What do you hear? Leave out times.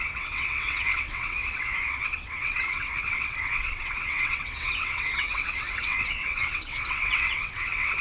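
A dense frog chorus calling continuously, with short bursts of rapid, higher-pitched trills now and then.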